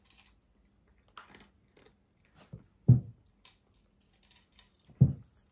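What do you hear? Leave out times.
Two kittens play-wrestling on a tile floor and fleece blanket: scattered light scratches, taps and rustles from paws and claws.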